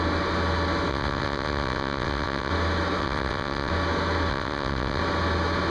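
Steady low electrical hum with a few thin steady tones over a background hiss, with one short click right at the start.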